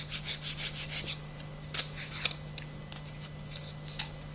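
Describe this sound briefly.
Small knife blade scraping krummhorn reed cane in quick, short, faint strokes while profiling (thinning) the cane.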